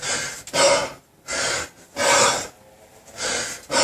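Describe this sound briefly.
A man's heavy, rhythmic breathing as he snatches a 32 kg kettlebell.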